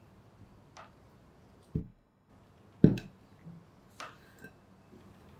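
A spatula and a glass mixing bowl knocking and clicking while crumbly shortbread dough is mixed. There are about five scattered knocks, and the loudest is a thump a little over two and a half seconds in.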